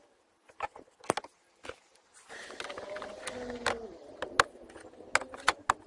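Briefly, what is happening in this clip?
Plastic interior trim and wiring of an Opel Corsa C being handled and pressed back into place under the dashboard: a run of sharp clicks, knocks and rattles.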